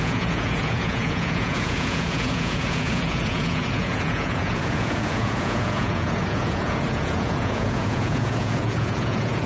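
PE film recycling and washing line running: a steady, dense rush of machine noise with a low electric-motor hum underneath.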